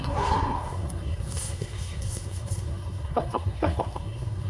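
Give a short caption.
Rooster clucking.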